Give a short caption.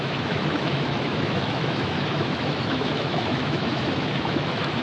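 Virgin River flowing: a steady, even rush of water.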